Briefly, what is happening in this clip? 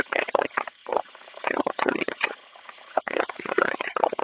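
Indistinct, broken-up voices over the aircraft's audio feed.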